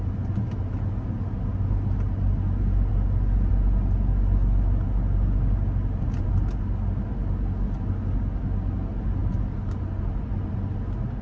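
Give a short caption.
Car driving, with a steady low engine and road rumble and a few short knocks.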